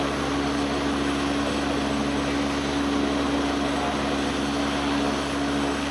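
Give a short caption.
Twin-turbine AgustaWestland A109 helicopter running on the ground with its rotor turning: a steady, loud turbine and rotor rush over a constant low hum that does not change.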